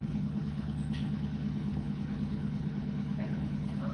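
Car engine idling steadily with a low, even rumble, starting abruptly just after the opening moment.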